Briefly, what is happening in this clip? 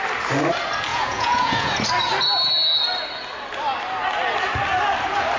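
Gymnasium crowd chatter during a basketball game.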